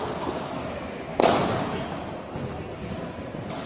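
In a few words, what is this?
padel ball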